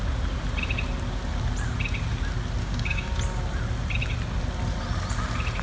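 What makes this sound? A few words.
bird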